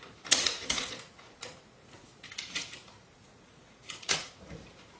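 Sharp metallic clicks and clacks of an M1 Garand's steel operating rod and recoil spring being worked into the receiver during reassembly. There are several separate clicks, the loudest about half a second in and another strong one near the end.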